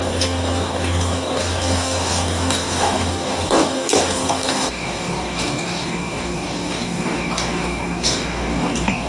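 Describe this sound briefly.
Handling and eating food from ceramic bowls on a floor: fingers working through food and vegetables, with several sharp clinks of dishes. A steady low hum runs underneath.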